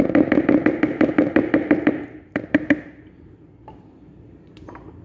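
Wooden spoon beating creamed butter and sugar in a bowl: a quick run of knocks, about seven a second, for some two seconds, then two more strokes and a few faint taps.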